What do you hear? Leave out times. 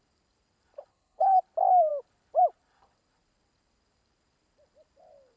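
Spotted dove cooing.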